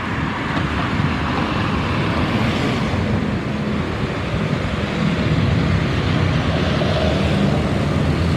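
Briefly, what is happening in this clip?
Jet engine noise from an Airbus A320-214 with CFM56 turbofans, climbing out overhead.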